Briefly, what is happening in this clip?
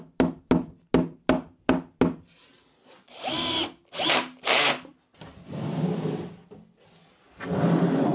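Cordless drill driving screws into OSB panels in short bursts, its motor speed rising and falling within each run.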